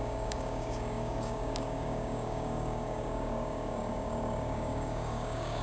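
A small boat motor running steadily at an even pitch.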